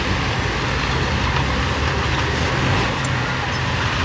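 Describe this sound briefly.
Heavy diesel dump truck engines running as the trucks raise their tipper beds to dump soil and rock.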